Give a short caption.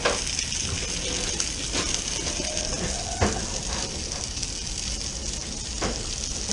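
Breaded porgy fillets frying in a pan, a steady high sizzling hiss throughout. Scattered clicks of handling over it.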